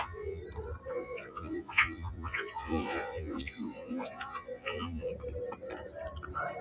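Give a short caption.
A man chewing a mouthful of batter-fried pakora close to a clip-on microphone: wet chewing with irregular crisp clicks and crunches.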